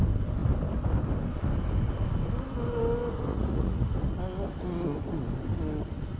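Wind buffeting the camera microphone as a mountain bike descends a paved road at speed, a steady low rumble. A few brief pitched sounds come through near the middle.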